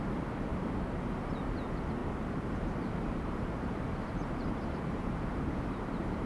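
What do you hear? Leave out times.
Steady low outdoor background rumble at an even level, with a few faint, short high chirps scattered through it.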